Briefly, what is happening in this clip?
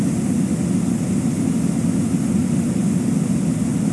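Steady rush of a flowing river, an even low noise that does not change.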